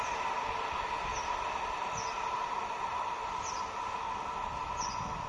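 Diesel-electric-hauled passenger train rolling away into the distance: a steady rail rumble with a faint steady tone, slowly fading. Short, faint, high falling chirps come every second or so.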